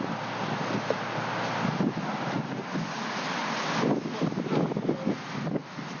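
Strong wind buffeting the microphone: a loud, gusty rush and rumble that swells and dips, with its strongest gust about four seconds in.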